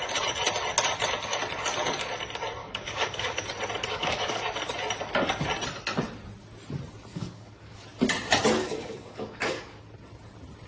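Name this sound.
rubbing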